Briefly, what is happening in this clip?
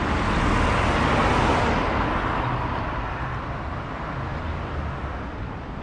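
Volkswagen Cross up! small car driving on a city street.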